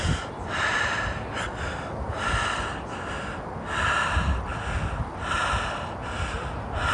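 A person panting hard and fast close to the microphone, one quick heavy breath in or out about every half second to second. The breathing is that of someone out of breath from hard exertion, their lungs burning.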